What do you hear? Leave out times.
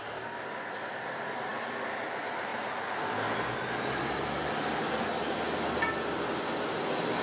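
Electric train at a station platform.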